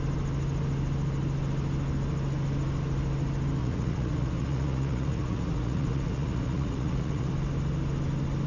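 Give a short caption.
Helicopter in flight, its engine and rotors running steadily with a strong low hum that does not change.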